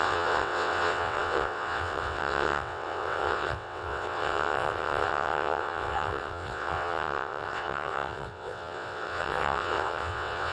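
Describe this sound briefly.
River water rushing and splashing around a kayak's bow as it runs a riffle.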